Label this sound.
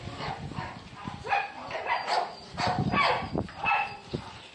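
dog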